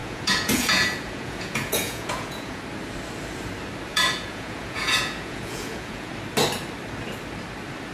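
Metal utensils, a steel ladle and chopsticks, clinking against a stainless steel pot and bowls while food is served: about seven sharp, irregular clinks, the loudest about half a second in.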